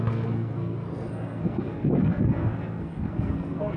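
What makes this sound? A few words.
engine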